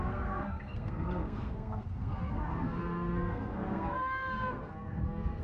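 A herd of cows and calves mooing and bawling, many calls overlapping, with one higher, steadier call standing out just past three and a half seconds in.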